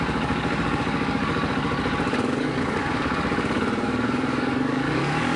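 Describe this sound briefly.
Husqvarna 701's single-cylinder engine running at idle, with three brief throttle blips.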